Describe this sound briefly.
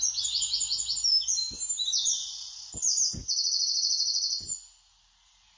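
Small songbird singing in phrases of fast chirps and rapid trills, with short pauses between them.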